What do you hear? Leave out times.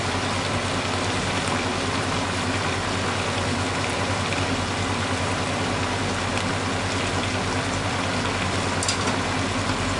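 Potatoes, shimeji mushrooms and minced meat sizzling steadily in a frying pan, with a few sharp clicks of wooden chopsticks against the pan as the food is turned.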